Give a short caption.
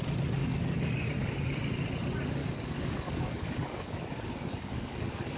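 Street traffic of cars and minivans moving slowly close by, a steady low engine rumble.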